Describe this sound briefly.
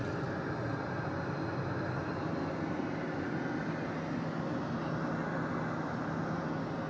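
Airliner cabin noise, a steady loud hiss and drone, heard inside the aircraft lavatory.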